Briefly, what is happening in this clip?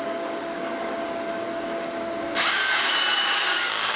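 A few sharp taps and a knock on a plywood mounting board.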